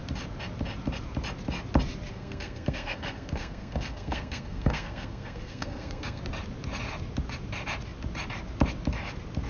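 Caran d'Ache Luminance colored pencil writing on sketchbook paper: a faint run of short scratchy strokes as letters are formed, with a few sharper ticks where the tip comes down on the page.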